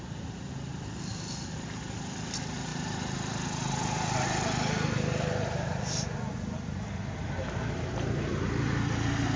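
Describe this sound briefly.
Steady road traffic noise of motor vehicles, swelling and fading as they pass, over a low engine hum.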